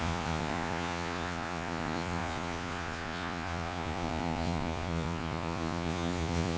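Scania K230UB diesel city bus approaching and pulling in to a stop, its engine a steady low rumble mixed with passing road traffic, growing slightly louder as it draws alongside.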